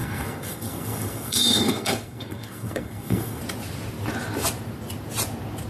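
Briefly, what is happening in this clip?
Hands handling small die-cut paper pieces and a craft tool on a cutting mat.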